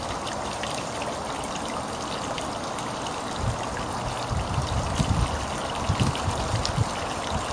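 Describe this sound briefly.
A steady trickle of running water.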